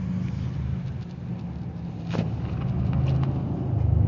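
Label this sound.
vehicle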